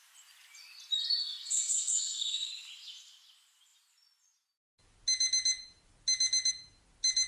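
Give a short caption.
Forest birdsong.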